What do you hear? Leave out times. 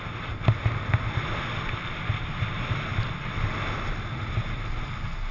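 Alpine skis sliding and carving on packed groomed snow.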